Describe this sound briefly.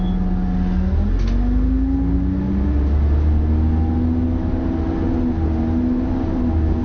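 Leyland Olympian 11-metre double-decker bus's diesel engine running as the bus drives, heard from inside near the front.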